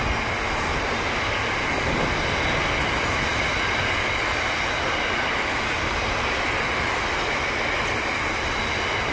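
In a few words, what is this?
freight train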